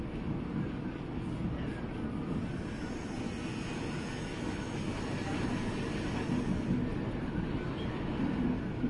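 Düsseldorf SkyTrain, a rubber-tyred suspended monorail car, running along its overhead track, heard from inside the cabin: a steady rumble, with a faint high whine for a few seconds midway.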